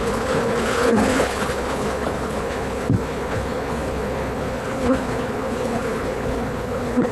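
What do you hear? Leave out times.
Honeybee colony buzzing from an opened hive, a steady hum all through.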